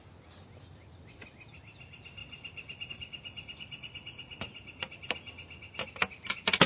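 Wooden hive cover being worked loose and lifted off a Layens beehive: a few sharp wooden knocks and clicks, the loudest cluster near the end. A steady high-pitched trill runs under them for several seconds.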